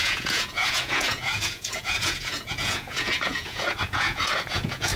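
Wallpaper being scraped and peeled off a wall with a hand scraper: a run of rough rasping and tearing strokes, with a dog close by.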